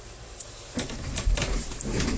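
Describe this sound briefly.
Light clicks and taps of hands handling small parts and wiring on a wooden workbench, scattered through.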